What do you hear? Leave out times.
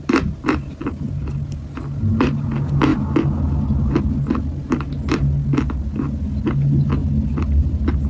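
Dry chalk being bitten and chewed close to the microphone.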